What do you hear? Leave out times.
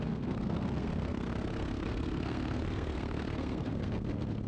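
Yamaha XT660X's single-cylinder four-stroke exhaust running steadily while the bike is ridden, picked up close to the exhaust, with wind buffeting the microphone. The engine note rises and falls a little with the throttle.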